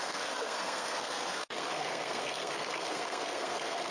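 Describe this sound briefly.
Freshwater stream rushing steadily over rocks.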